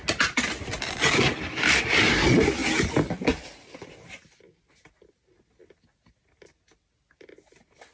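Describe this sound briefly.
Cardboard toy box being pulled open at its pull tab.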